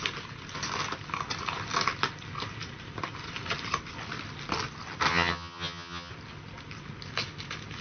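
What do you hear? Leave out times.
Two Pembroke Welsh corgis chewing and crunching raw cabbage leaves: irregular crisp crunches and crackles of the leaves breaking in their teeth.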